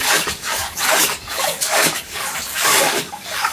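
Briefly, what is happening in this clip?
Hands rubbing and rustling a Cymbidium orchid's roots and leaves while cleaning the plant, a series of irregular scratchy strokes.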